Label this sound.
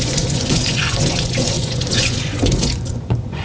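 faucet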